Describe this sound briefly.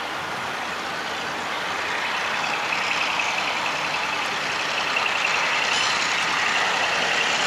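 G22 diesel-electric locomotive hauling a passenger train away from a station, its engine and wheels growing louder as it approaches.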